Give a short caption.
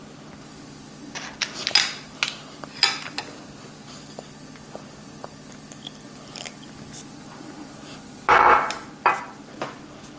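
Scattered clinks and knocks of a knife, wire whisk and glass measuring cup against a glass mixing bowl and plate.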